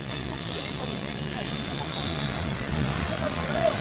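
Steady outdoor street noise: vehicle traffic, with faint scattered voices from a gathered group.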